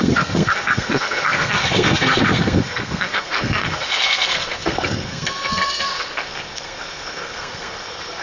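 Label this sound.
duck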